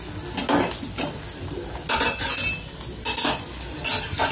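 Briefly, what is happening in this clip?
Egg omelette sizzling in oil on a hot tawa, with a steel spoon scraping and clicking against the griddle as the egg is worked.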